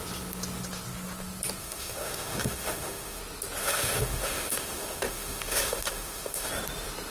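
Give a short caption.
Irregular small clicks and scratching from hands working a laptop, quiet overall, with a faint steady high tone underneath.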